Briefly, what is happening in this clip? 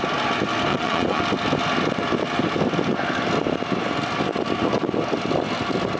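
Fire engines running steadily amid the din of a large fire, with people's voices in the background.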